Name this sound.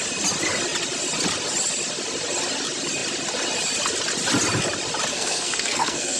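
packaging machine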